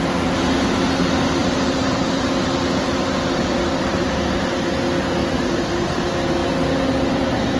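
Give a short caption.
Steady hum of a powered-up Doosan Z290SMY CNC turn-mill: cooling fans and motors running, with two steady tones, one low and one an octave above, that drop out and come back.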